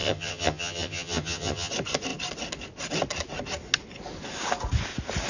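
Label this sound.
hand saw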